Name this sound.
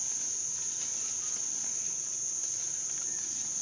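insects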